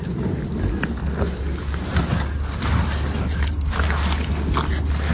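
Hands squelching and kneading wet clay mud mixed with straw in a wheelbarrow: irregular wet slaps, squishes and sloshes, over a low steady hum.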